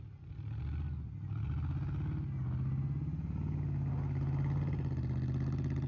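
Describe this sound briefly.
Straight-piped Chevy Silverado Z71 engine revved hard under wheelspin in snow.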